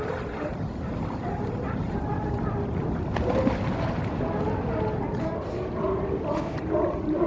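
A group of sea lions calling in the water, many overlapping barks and groans, over a steady low rumble.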